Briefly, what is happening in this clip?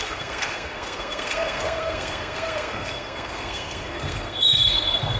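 Sports-hall ambience during an indoor futsal match: crowd chatter and shouts echoing in the hall, with occasional sharp thuds of the ball being kicked.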